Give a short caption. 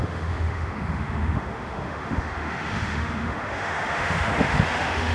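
A small van drives past on the road.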